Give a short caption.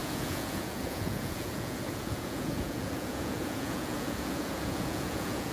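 Rough sea surf washing in over rocks and sand at close range: a steady rush of breaking, foaming waves.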